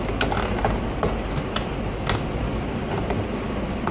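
Plastic felt-tip marker pens clicking against each other and their plastic case as they are picked through: a string of sharp, irregular clicks, the loudest about a second in and just before the end.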